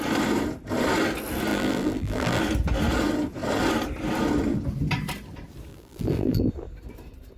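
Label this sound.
hand saw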